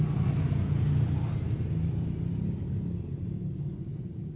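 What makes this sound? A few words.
vehicle engine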